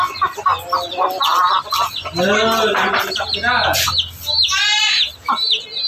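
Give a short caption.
Chicks peeping constantly in quick, short, high falling peeps, with a hen's lower clucks among them while the brood feeds.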